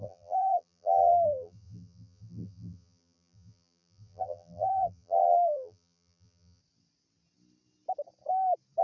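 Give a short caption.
Spotted dove cooing.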